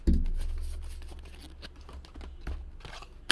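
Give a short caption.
Scattered light clicks and taps from handling things at a desk.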